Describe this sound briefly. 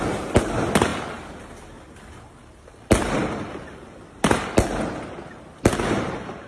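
A Gemstone Fireworks Cobalt 25-shot barrage cake firing.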